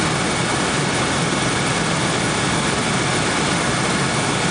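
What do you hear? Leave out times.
Steady drone of an aircraft in flight, heard from on board: engine and airflow noise at a constant level, with a faint steady whine above it.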